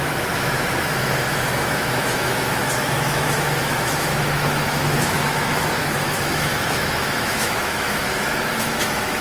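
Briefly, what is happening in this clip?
P&H welding positioner's electric drive running, a steady low hum with a few faint ticks.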